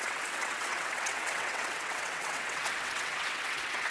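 Large conference audience applauding in a big auditorium: dense, steady clapping at the end of a talk.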